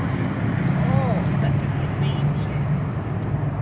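A steady low hum, like a motor or traffic, with one short rising-and-falling high-pitched vocal call about a second in.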